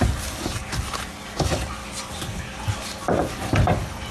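Raw bone-in rib steak and a butcher knife handled on a wooden cutting board: soft knocks and rubbing, with a few louder knocks a little over three seconds in.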